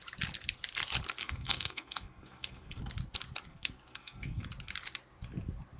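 Plastic candy bag crinkling and crackling in quick, irregular bursts as it is handled and turned over.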